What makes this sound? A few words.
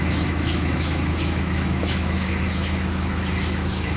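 motorcycle engine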